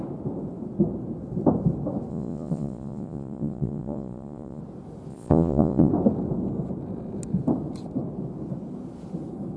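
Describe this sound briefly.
Distant aerial fireworks shells bursting in a salute display.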